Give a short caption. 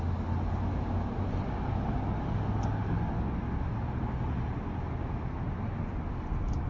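Steady rumble of road traffic with no rise or fall, and two faint ticks.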